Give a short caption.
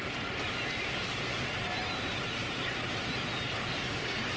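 Outdoor ambience.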